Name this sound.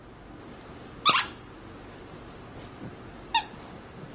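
squeaky toy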